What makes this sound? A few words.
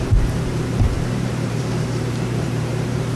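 hum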